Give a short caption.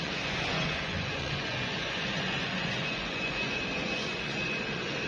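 Steady drone of factory machinery running, a constant hiss with a thin high-pitched whine over it.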